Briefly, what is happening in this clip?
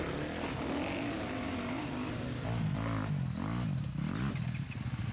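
Enduro dirt bike engines revving hard at close range, the pitch climbing and falling again and again as the throttle is worked.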